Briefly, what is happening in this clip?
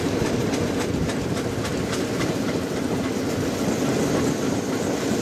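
Steam train running with steady rail noise.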